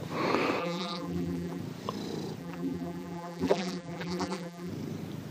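Domestic cat purring softly and steadily, with a brief louder rustle about half a second in and a few light clicks around three and a half seconds in.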